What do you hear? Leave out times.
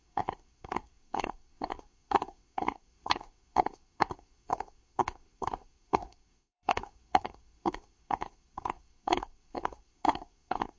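Horse's hooves striking concrete at a trot.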